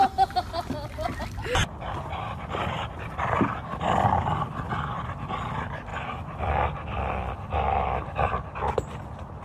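Small dog growling as it clings to a stick in a game of tug-of-war.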